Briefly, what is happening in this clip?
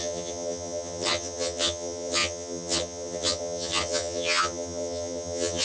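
Scissors snipping through lipstick sticks in a few sharp cuts.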